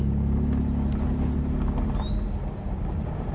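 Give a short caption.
2007 Pontiac G6 GT's 3.5-litre V6 running through a GT-R aftermarket exhaust, heard from inside the cabin while pulling uphill under moderate throttle.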